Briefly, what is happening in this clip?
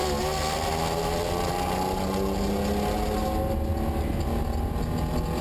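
Rally car engine heard from inside the cabin, accelerating hard away from the stage start.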